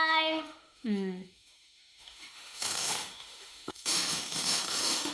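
A high voice holds one long call, then gives a shorter falling one. After that come dry rustling and crackling from coconut palm leaflets handled during weaving, with one sharp click about three and a half seconds in.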